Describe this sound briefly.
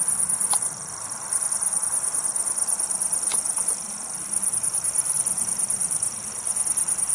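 Common grasshopper warbler (Feldschwirl) reeling.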